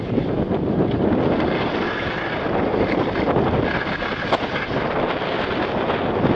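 Strong wind buffeting the camera microphone: a dense, steady rumble with no speech.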